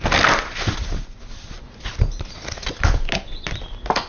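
Oracle and tarot cards being handled and laid on a cloth-covered table: a brief swish of cards sliding about half a second in, then light scattered clicks and taps of cards being set down, a few together near the end.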